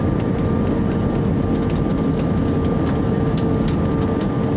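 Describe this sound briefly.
Steady cabin noise inside an Airbus A320-214 on final approach, heard from a seat over the wing: the rush of air past the fuselage and the hum of its CFM56 engines.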